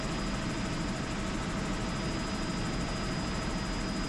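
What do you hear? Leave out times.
Helicopter in flight: steady, unbroken rotor and engine noise with a thin, steady high whine above it.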